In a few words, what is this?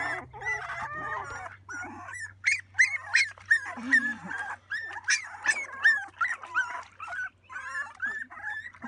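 puppy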